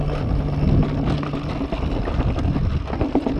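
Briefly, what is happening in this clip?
Mountain bike riding over a rough dirt trail: tyre noise on the dirt with frequent clicks and rattles from the bike.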